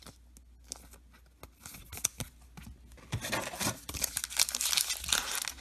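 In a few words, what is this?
card pack wrapper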